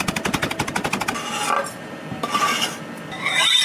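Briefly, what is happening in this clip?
Kitchen knife chopping vegetables on a wooden cutting board.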